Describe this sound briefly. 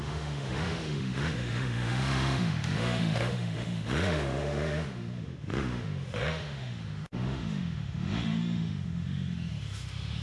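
Pit bike engine revving up and falling back again and again as the rider accelerates and brakes around a dirt track, with scraping and clatter from the ride.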